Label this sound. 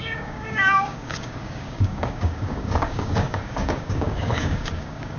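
kitten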